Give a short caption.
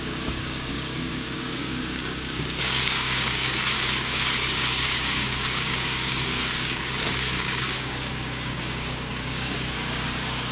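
Fried rice with vegetables sizzling as it fries in a pan, the hiss steady apart from a few sudden shifts in level, over a steady low hum.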